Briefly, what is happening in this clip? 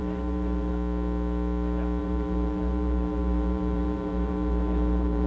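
Steady electrical mains hum: a buzz of many evenly spaced overtones above a low hum, slowly growing louder, with nothing else standing out above it.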